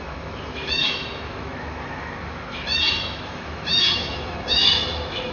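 Four short, high-pitched animal calls, one about half a second in and three close together later on.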